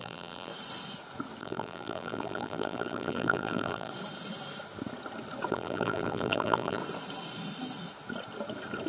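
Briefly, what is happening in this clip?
Scuba regulator breathing heard underwater.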